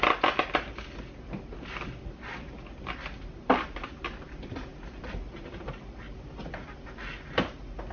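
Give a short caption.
Scattered clicks, knocks and clatter of a car battery being connected: a compartment lid and the battery cable and terminal being handled.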